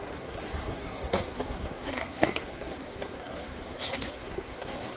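Steady rush of flowing water, with a few short light clicks or knocks about a second and a half, two and a half and four seconds in.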